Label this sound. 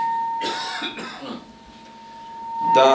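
microphone feedback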